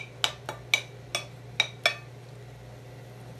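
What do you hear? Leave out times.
A wooden spoon knocking against the rim of a ceramic bowl to tap grated vegetables into a pot.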